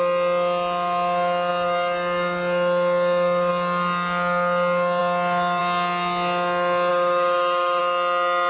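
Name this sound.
alert siren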